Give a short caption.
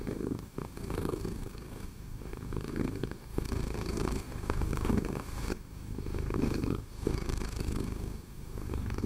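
Domestic cat purring as it has its chin scratched.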